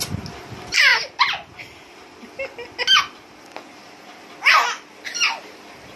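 A baby's high-pitched squeals: about five short cries, each falling steeply in pitch.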